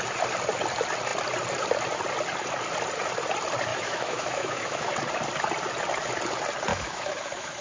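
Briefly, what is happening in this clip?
Mountain spring water running and trickling over rocks, a steady splashing rush.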